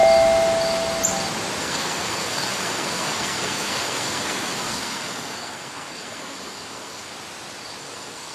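The last glockenspiel notes ring out and fade within the first second and a half. A faint tick follows, then a soft hiss with a cricket chirping about twice a second, fading toward the end.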